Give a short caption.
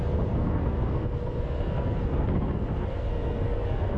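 Wind rushing over the microphone while riding a Zero SR/S electric motorcycle at speed, with a steady whine from its electric drivetrain and no engine sound.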